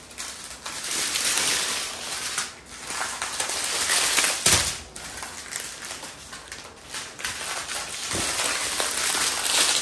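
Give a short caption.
Small plastic bags of diamond-painting drills crinkling and rustling as strips of them are handled and spread out.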